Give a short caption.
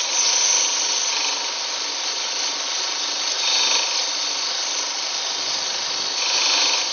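Belt grinder running while a steel knife blade, forged from a scrap wheel bearing, is ground against the abrasive belt, making a steady high grinding hiss that swells a little as the blade is pressed and moved.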